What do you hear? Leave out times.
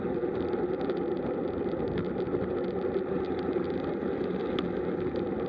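Steady rush of wind on the microphone and road noise from a road bicycle riding at speed in a group, with a constant low hum underneath.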